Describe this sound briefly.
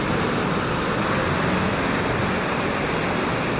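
Ocean surf.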